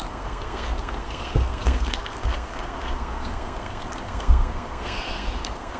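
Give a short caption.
Close-miked chewing and mouth sounds of someone eating rice and eggplant omelette by hand, with scattered soft clicks and low bumps as food is handled.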